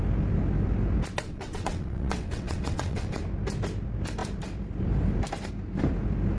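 Pneumatic nailer firing about two dozen sharp shots in quick, uneven runs, starting about a second in, as it pins an MDF panel into a wooden frame.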